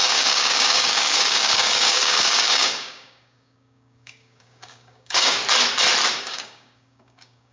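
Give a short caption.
Cordless impact wrench hammering: two short bursts.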